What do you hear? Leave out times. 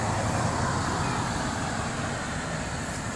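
A vehicle passing on a nearby road.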